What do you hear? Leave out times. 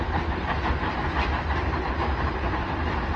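Steam locomotive hauling a freight train: continuous exhaust chuffing and hiss over a low rumble and the clatter of wheels on rail joints.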